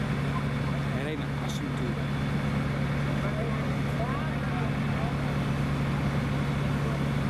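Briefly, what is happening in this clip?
Steady engine noise of fire-scene vehicles under indistinct background voices.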